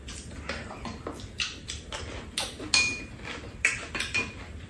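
Light, scattered clinks and taps of spoons and chopsticks against bowls and a pan during a meal, a few of them with a brief ring.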